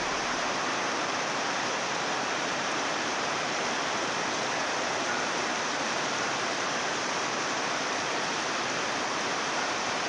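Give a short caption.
Heavy rain pouring down in a steady, dense hiss.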